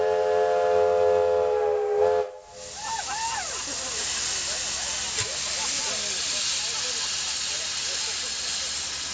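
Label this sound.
steam locomotive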